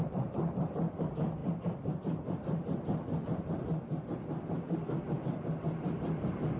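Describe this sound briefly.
Steam locomotive working a train.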